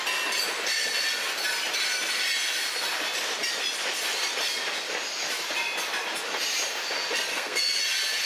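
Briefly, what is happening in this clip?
Loaded hopper cars of a freight stone train rolling past: steady rumble of steel wheels on rail, with high squealing tones from the wheels coming and going.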